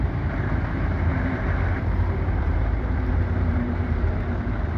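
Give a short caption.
Scania tractor unit's diesel engine running steadily as the lorry drives slowly past at low speed.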